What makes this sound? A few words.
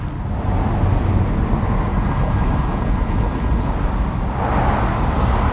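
car horn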